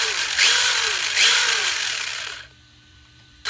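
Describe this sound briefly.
Kyosho Fazer MK2 RC car's electric motor and drivetrain, with its new one-piece steel driveshaft, running up in a series of quick throttle blips, each a whine that rises and falls in pitch.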